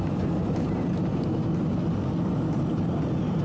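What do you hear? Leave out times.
Steady cabin noise of a jet airliner in flight: an even, low rumble of engines and rushing air heard from inside the passenger cabin.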